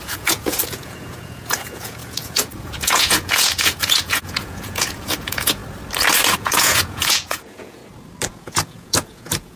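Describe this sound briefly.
Hands squeezing and pressing jelly slime, making a run of crackling clicks and pops.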